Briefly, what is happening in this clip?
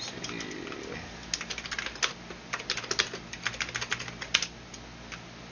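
Typing on an Amiga 2000 keyboard.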